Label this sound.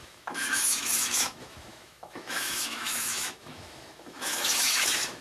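card scraper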